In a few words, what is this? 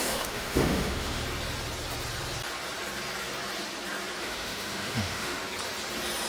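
background noise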